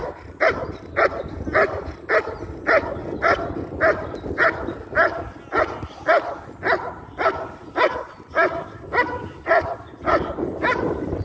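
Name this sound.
dog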